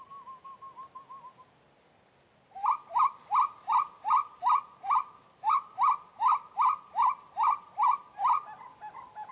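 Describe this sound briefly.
Whistled calls in the uru (spot-winged wood-quail) pattern.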